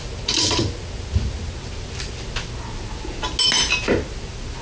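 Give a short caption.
3/4-inch socket ratchet clicking in short runs with pauses as bolts are tightened, with the odd clink of metal tools against the bracket.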